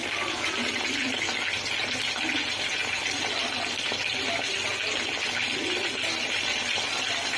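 Chicken pieces frying in mustard oil in a pan: a steady, dense sizzle and crackle of bubbling oil.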